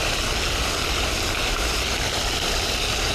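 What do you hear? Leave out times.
Steady splashing hiss of a pond's spray fountain.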